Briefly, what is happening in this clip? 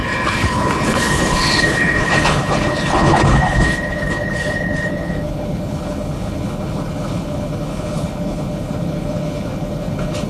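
Stockholm metro train heard from inside the carriage.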